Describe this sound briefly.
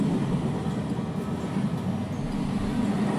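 Freight train of container wagons passing close by, with a steady running noise of wheels on rail.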